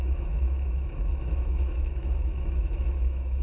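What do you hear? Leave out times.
Wind rushing over the microphone of a handlebar-mounted action camera on a road bike moving at speed, with tyre and road noise underneath.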